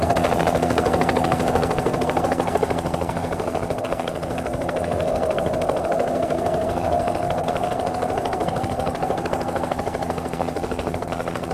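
Helicopter running, its rotor blades chopping fast over a steady turbine whine, cutting off abruptly at the end.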